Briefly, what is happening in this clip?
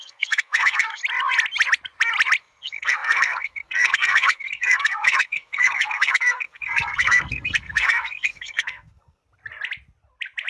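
Common quail (batair) calling in rapid chirping runs.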